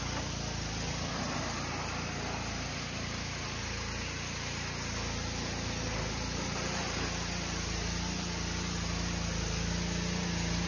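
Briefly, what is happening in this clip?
Pressure washer running and spraying water onto a car: a steady motor hum under the hiss of the spray.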